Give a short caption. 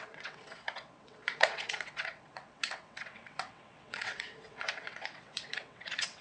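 Metal pick scraping and prying at the clips of a plastic toy bulldozer's body shell: a run of irregular small plastic clicks and scrapes.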